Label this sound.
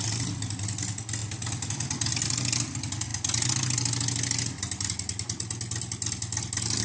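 motorcycle engine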